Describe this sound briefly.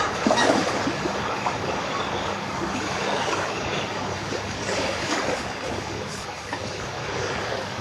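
Outdoor ambience: a steady wash of noise that swells and fades.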